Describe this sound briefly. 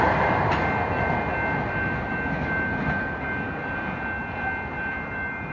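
Multi-tone train horn finishing the grade-crossing warning sequence.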